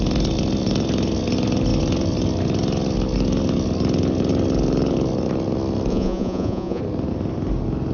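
Lawn mower running off to one side, a steady motor sound that grows louder in the middle and fades somewhat near the end as the mower moves past.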